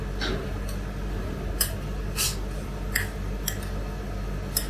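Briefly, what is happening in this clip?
Metal spatula scraping frozen ice cream off a chilled steel plate: about eight short, sharp scrapes as the sheet is pushed up into a roll, over a faint steady hum.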